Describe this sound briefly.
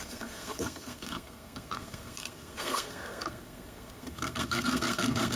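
Coping saw cutting through a plastic side-mirror housing in quick, even back-and-forth strokes.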